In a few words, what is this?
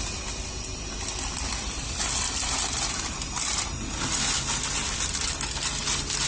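plastic packet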